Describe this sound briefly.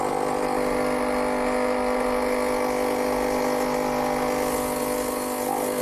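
Gaggia Viva Deluxe espresso machine's pump humming steadily as it pushes rinse water through the portafilter into a cup during the new machine's first flush.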